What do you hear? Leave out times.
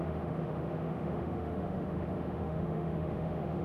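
Steady low drone of a ship's diesel engine.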